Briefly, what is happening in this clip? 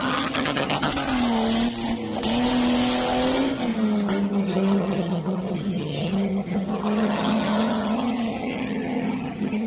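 Modified off-road 4x4's engine revving hard as it churns through a mud pit, its pitch climbing and dropping again and again.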